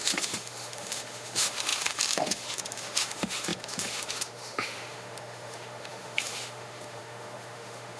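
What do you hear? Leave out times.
Hands kneading and squeezing grainy, seasoned Impossible Burger plant-based mince in a stainless steel bowl, with irregular short crackles and squelches as the mixture is worked between the fingers.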